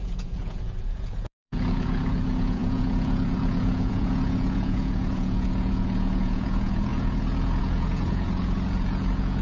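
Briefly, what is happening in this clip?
Mahindra jeep's engine running at a steady pitch while driving over a dirt track, with road and body noise.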